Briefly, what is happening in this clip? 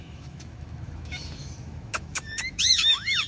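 Pet parrots calling.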